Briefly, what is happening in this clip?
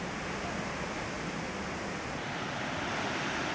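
A steady rushing noise of wind and sea surf.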